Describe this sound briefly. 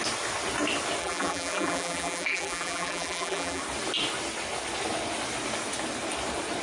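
Luchi deep-frying in hot oil: a steady faint sizzle.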